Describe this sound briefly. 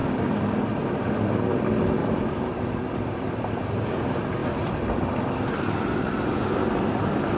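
Several motorcycles cruising together at highway speed: a steady drone of their engines mixed with wind and road noise.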